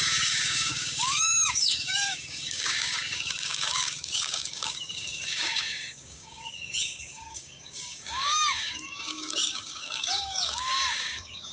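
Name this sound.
animal calls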